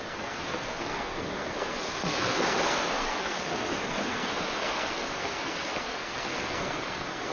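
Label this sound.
ocean waves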